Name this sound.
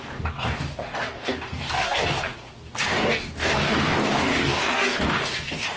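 bathtub water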